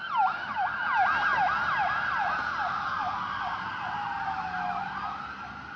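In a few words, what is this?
ambulance siren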